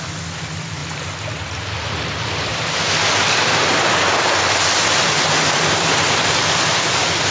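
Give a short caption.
Ocean surf on a beach.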